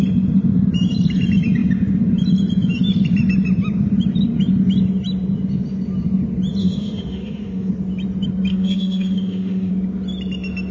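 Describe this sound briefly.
Bald eagles calling.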